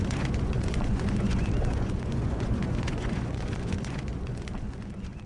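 Dry grass burning, with sharp crackles and pops scattered over a steady low rumble; the sound fades out near the end.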